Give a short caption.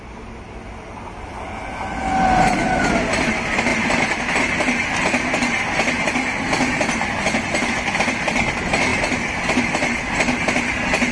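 A passenger train hauled by an Indian Railways WAP-7 electric locomotive passes close by at speed.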